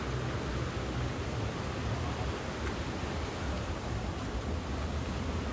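Steady rush of a waterfall and the white water below it, loud and even, with an uneven low rumble underneath.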